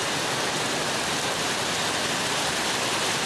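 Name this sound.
rain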